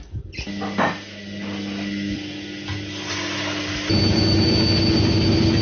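A brief clatter and rustle, then a steady hum of a few held tones that starts about half a second in and grows louder and fuller about four seconds in.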